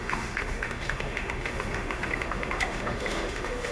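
Scattered hand claps from a small arena audience applauding, with people talking nearby.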